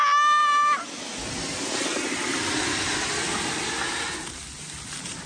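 Diwali ground fountain firecrackers (anar) spraying sparks with a loud steady hiss. At the start a whistle-like tone rises and holds for about a second before cutting off.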